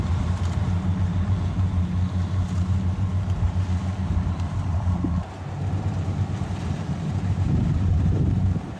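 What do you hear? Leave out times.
Kubota combine harvester's diesel engine running steadily under load while it cuts and threshes rice, with a strong low drone.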